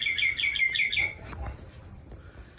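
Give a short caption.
Sparrows chirping through a television speaker, in single short high chirps and quick rattling runs of calls.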